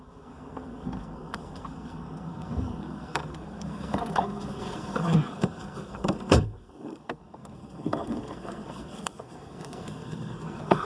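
Turbocharged Porsche 911 flat-six idling, heard from inside the cabin as a steady low hum, with scattered clicks and knocks of handling over it.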